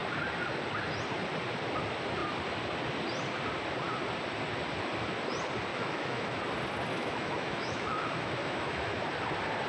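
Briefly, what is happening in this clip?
Outdoor ambience of birds calling in tropical vegetation over a steady hiss.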